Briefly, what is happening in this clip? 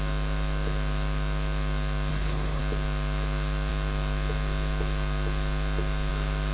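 Steady electrical mains hum, a low drone with many steady overtones, with a few faint short taps and scrapes over it.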